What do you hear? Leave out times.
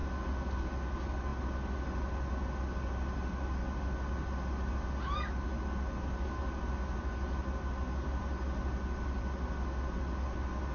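Double-decker bus at a standstill with its engine idling, heard from inside the upper deck: a steady low rumble with a thin steady whine over it.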